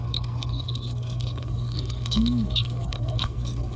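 Light rustling and scattered small clicks from the hand-held camera moving through katuk plants and dry fallen leaves, over a steady low hum; a short murmured 'ừ' a little past halfway.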